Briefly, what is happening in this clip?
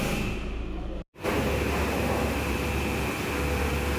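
High-pressure washer spraying water on a car: a steady, loud hiss with a thin high whine.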